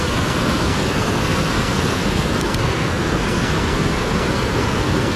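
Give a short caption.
Fast headwater mountain stream rushing, a loud, steady, even noise.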